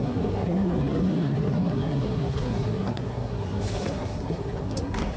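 Steady low road and engine rumble inside the cabin of a moving Honda Civic, a little stronger about a second in, with a few faint clicks.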